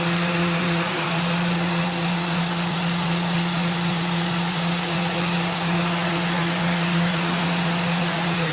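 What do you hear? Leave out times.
Mirka random orbital sander running steadily with 180-grit abrasive on an acrylic (Perspex) sheet: a steady motor hum over the hiss of sanding.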